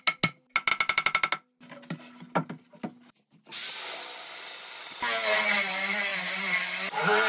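Several hammer knocks on the framing lumber, a quick run of them about half a second in. Then, from about three and a half seconds in, a cordless drill bores into doubled framing lumber with a Forstner bit: a steady loud grinding that becomes a pitched motor whine under load and gets louder near the end.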